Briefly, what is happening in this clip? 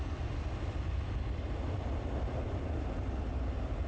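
Boeing 737-800's CFM56-7B jet engines running during departure.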